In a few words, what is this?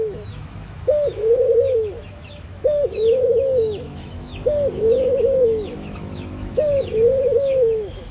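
dove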